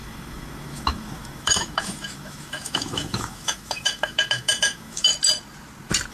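Light clinks and taps on a glass mixing bowl as a plastic tub of dry mix is tipped and tapped out over it: one sharp clink about one and a half seconds in, then a quick run of a dozen or so taps, the loudest near the end.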